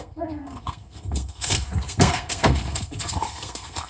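Mule's hooves knocking and clattering on a horse trailer's loading ramp as it steps back off the ramp, a run of uneven knocks through the middle. A short gliding voice is heard at the very start.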